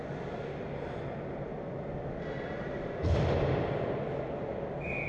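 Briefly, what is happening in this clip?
Ice hockey game ambience in an arena: a steady hollow rumble of the rink.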